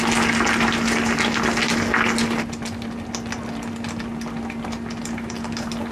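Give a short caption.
Syrup with sliced chayote simmering in a frying pan, bubbling and crackling faintly over a steady low hum.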